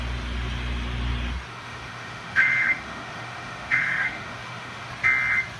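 A NOAA weather radio speaker sounds three short bursts of warbling data tones, a little over a second apart: the SAME end-of-message code that closes an alert broadcast. Before them a low steady hum cuts off about one and a half seconds in.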